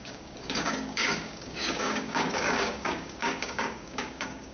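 Long metal spoon stirring a thick, sizzling masala gravy in a metal kadai, scraping the pan in a run of irregular strokes about every half second as garam masala is mixed in.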